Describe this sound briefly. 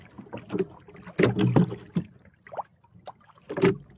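Water slapping against the hull of a small outrigger fishing boat, with knocks on the boat in irregular bursts.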